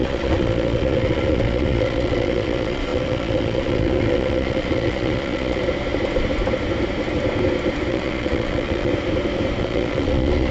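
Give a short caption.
Bambu Lab A1 3D printer running mid-print: a steady mechanical whir from its stepper motors and cooling fans as the print head and bed move.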